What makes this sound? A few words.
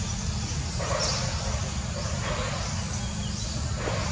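rustling leaves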